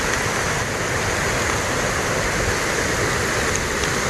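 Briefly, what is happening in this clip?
Fast-flowing muddy floodwater rushing down a swollen river channel, a steady noise of water in spate.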